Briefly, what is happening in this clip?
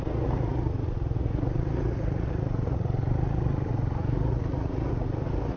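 KTM Duke 390's single-cylinder engine running steadily at an even cruising speed on the move, with no revving or gear changes.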